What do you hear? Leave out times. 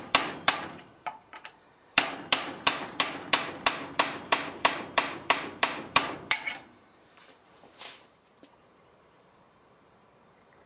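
Hammer blows on a hand-held chisel cutting into a steel block clamped in a vise.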